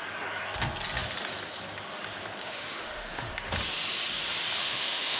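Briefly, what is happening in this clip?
Canister vacuum cleaner running over a wooden floor.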